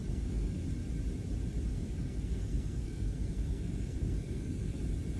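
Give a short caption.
Steady cabin noise of a jet airliner in flight: engines and rushing air, heaviest in the low end, with a faint steady whine above.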